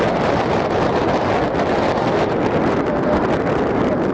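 Jet engines of a Boeing 737 airliner on short final in a strong crosswind, a steady broad rush, with wind buffeting the microphone.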